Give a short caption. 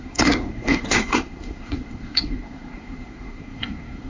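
Plastic Halloween chain links clicking and knocking as they are handled: a scatter of sharp clicks.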